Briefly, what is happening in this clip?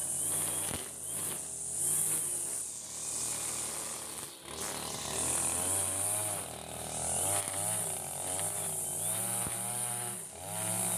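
Backpack brush cutter's petrol engine running as it cuts grass, engine speed rising and falling with the throttle.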